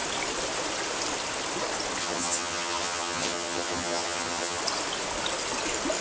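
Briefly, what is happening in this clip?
Steady rain: an even hiss with many small drops tapping, and a few louder drops now and then.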